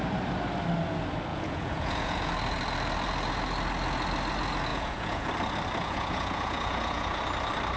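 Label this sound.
truck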